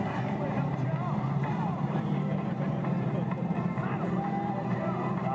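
Several motorcycle-engined dwarf race cars running in a pack around a dirt speedway oval, a steady engine drone with pitch rising and falling as they accelerate and back off. Voices carry over the engines.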